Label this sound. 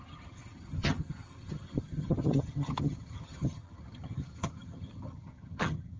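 car door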